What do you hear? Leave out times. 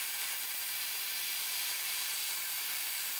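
Lotus LTP5500D plasma cutter cutting through 3/4-inch steel plate: a loud, steady hiss of the arc and air jet.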